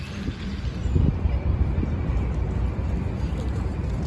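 A low, uneven outdoor rumble, with faint splashing from a pond fountain fading in the first moments.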